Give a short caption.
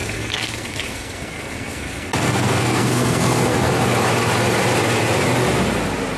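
Ford Everest 4x4's diesel engine running while driving off-road, with knocks and rattles over rough ground.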